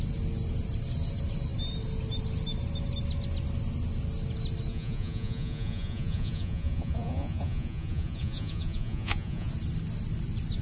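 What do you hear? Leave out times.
Free-range chickens clucking softly now and then, with faint high chirps of small birds over a steady low rumble.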